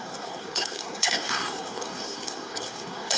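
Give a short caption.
Plastic spoon stirring oily grated raw mango in a glass bowl.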